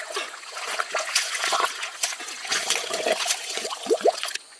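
Shallow water trickling and splashing, with many small irregular splashes over a steady hiss that stops about four and a half seconds in.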